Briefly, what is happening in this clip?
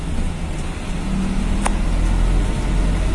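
Medium-size intercity bus on the move, heard from inside: a steady low engine hum and road noise, with a few faint clicks and rattles.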